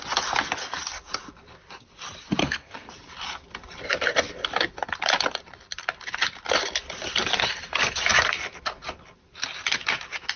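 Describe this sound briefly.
Stiff, glued tissue paper crinkling and crackling as it is folded and pressed flat by hand.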